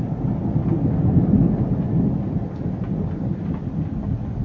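Rolling thunder rumbling, swelling to its loudest about a second in and then easing off, with rain falling and a few drops ticking.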